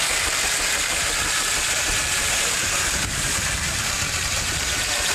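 Large circular saw blade on a steam-engine-driven log sawbench cutting through a log, a steady loud rasping whine over the running machinery.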